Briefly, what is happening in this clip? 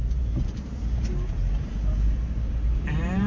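Steady low engine and road rumble of a small Tracker SUV driving slowly, heard from inside the cabin.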